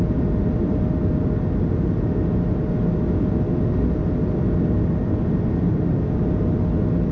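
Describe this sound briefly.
Steady cabin roar of an Airbus A220 in flight, the noise of its Pratt & Whitney PW1500G geared turbofans and the airflow heard from inside the cabin over the wing.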